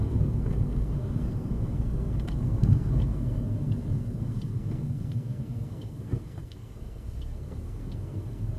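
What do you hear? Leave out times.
Suzuki Swift Sport's 1.6-litre naturally aspirated four-cylinder engine running under way, heard from inside the cabin.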